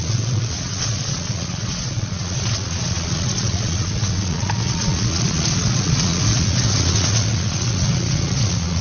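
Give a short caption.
A steady low motor-like drone, like an engine running, with a steady high hiss over it and a few brief rustles.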